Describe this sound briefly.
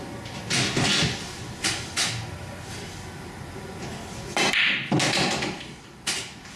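Pool balls in play: a cue tip striking the cue ball, sharp clacks of ball against ball and duller knocks of balls off the cushions, as a series of separate hits.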